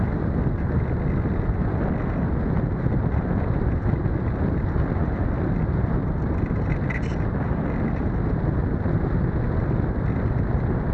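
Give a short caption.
Wind rushing over the onboard camera microphone of a small RC pusher plane in flight, with its motor and propeller running.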